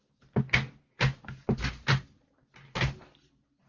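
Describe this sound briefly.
A 10 mm lever weightlifting belt being handled, its metal lever buckle clacking.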